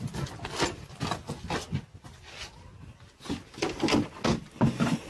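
Footsteps and knocking thumps of a child climbing stairs and going indoors, irregular, with a quieter stretch in the middle and heavier thumps near the end.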